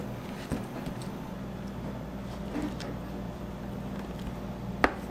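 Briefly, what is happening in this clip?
Plastic bench scraper cutting through pizza dough and knocking against a stainless steel worktable.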